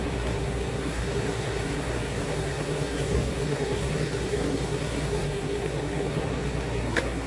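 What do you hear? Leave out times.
Scania R truck's diesel engine idling steadily, with a couple of brief clicks over it.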